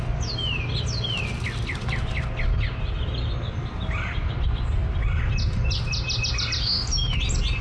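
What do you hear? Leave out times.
Male house finch singing: long, jumbled warbles of rapid chirps and trills, coming and going.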